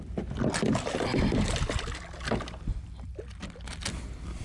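Irregular knocks, rattles and rustling on a fishing kayak as a freshly caught trout and the lure's hooks are handled.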